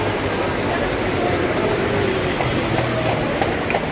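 Steady town-street background noise: a low traffic hum with faint, distant voices.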